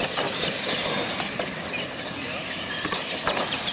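Two R/C monster trucks racing across concrete, their motors running steadily, with several sharp knocks as they come down off the ramps.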